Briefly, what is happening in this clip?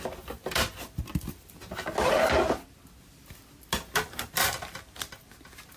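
Big Shot die-cutting machine being hand-cranked.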